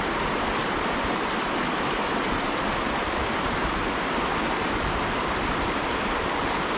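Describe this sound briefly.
River water rushing steadily over rocks, an even, unbroken rush.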